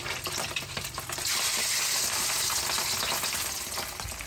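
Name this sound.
sizzle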